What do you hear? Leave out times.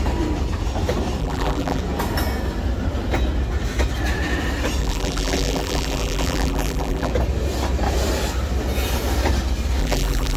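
Freight train tank cars rolling past on the rails: a deep rumble with wheels clicking over the rail joints and a few brief wheel squeals.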